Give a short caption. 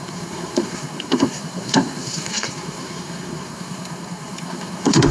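Irregular sharp clicks and knocks of hand tools and parts being handled during repair work.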